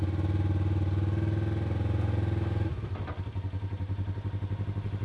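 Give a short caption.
Side-by-side UTV engine running, throttle repeatedly rising and easing off as the machine is driven down off a trailer.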